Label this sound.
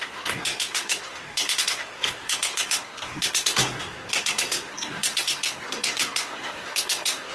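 ratchet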